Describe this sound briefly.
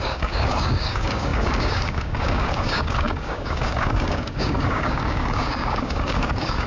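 Mountain bike descending a rough dirt and rock trail at speed, heard from a camera mounted on the bike: tyres rolling and skidding over the ground, with a constant clatter of knocks and rattles from impacts, and wind rushing over the microphone.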